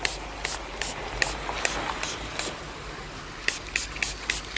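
Würth rain-repellent glass coating spritzed from a small hand spray bottle onto a car side window: quick short spritzes, two or three a second, a pause of about a second past the middle, then another run of spritzes.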